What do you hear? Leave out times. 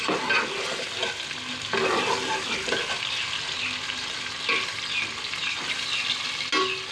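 Bitter gourd pieces sizzling as they fry in ghee in an aluminium pot, with a steady crackle. A spoon stirs them, knocking and scraping against the pot a handful of times.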